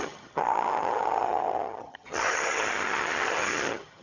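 A man breathing deeply and audibly: long, loud breaths about a second and a half each, with short pauses between them, taken while holding a chest-opening stretch.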